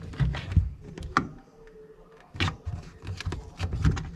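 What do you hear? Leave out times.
Scattered clicks, taps and dull knocks of hands working the lower end of a new washer shock absorber into its plastic mount.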